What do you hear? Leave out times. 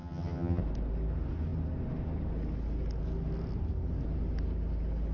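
Steady low rumble of a fishing boat's engine running, mixed with wind on the microphone.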